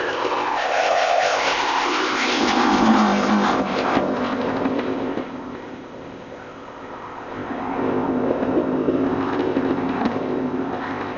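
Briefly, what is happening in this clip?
USAF F-15 Eagle twin-engine fighter jet running on afterburner as it passes.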